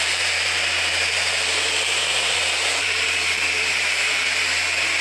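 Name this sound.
orbital sander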